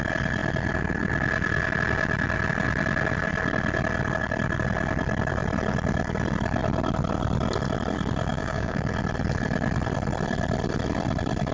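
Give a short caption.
Helicopter cabin noise from inside the cabin: the engine and rotor run loudly and steadily, with a constant high whine over a dense low rumble, as the helicopter climbs away from the ground.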